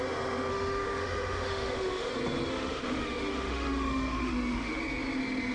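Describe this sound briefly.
Benchtop table saw motor running and ripping wood strips, its pitch sagging and recovering as boards are fed and falling away as the blade winds down.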